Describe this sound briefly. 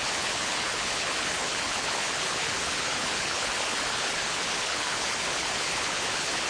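Korean launch vehicle 75-tonne-class kerosene and liquid-oxygen rocket engine firing steadily on a test stand: a very loud, unchanging rushing noise.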